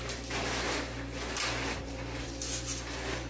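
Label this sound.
kitchen utensils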